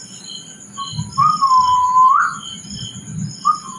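A man whistling two short whistles, each about a second long: a steady note that dips slightly and then slides up at the end. A steady high chirring runs behind them.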